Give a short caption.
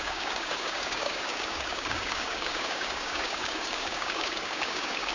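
Small mountain stream running over rocks close by, a steady rush of water.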